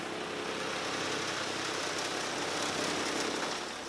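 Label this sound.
chaff cutter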